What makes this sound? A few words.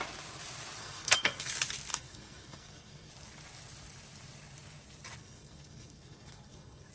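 frying pan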